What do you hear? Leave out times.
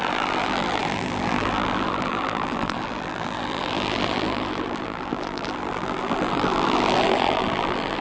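Road traffic: cars passing one after another, their tyre and engine noise swelling and fading.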